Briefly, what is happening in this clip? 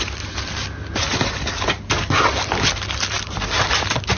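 Individually wrapped sanitary night towels being taken out of their box and counted one by one: plastic wrappers crinkling and rustling irregularly.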